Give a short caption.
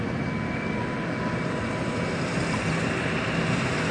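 Steady outdoor rumble of engines and machinery.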